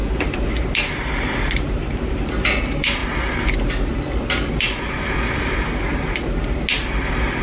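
Four sharp clicks a second or two apart over a low steady hum, from hands working crimp butt connectors and wiring in a car door.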